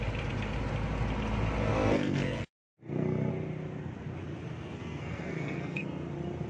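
Dump truck engine running, heard from inside the cab on the move, with a brief rise in pitch just before it cuts out about two and a half seconds in. After the cut a steady mechanical hum carries on.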